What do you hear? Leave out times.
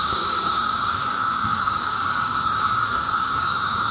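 Chorus of 17-year periodical cicadas (Brood X), many males calling together to attract mates in a steady, unbroken drone.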